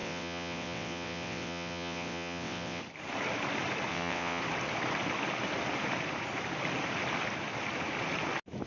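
Water rushing and splashing down a rocky cascade below a waterfall, a loud steady noise. It dips briefly about three seconds in, then cuts off sharply near the end and comes back a little different.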